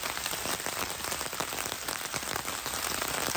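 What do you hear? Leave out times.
Steady rain falling in the woods, a dense patter of separate drops.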